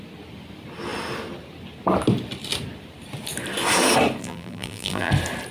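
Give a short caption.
Eating noises: fingers squishing and mixing rice with curry on a steel plate, with soft chewing and a few small clicks and knocks.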